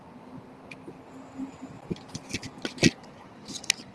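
A run of short, light clicks and knocks, one sharper knock about three seconds in, over a faint steady background hiss.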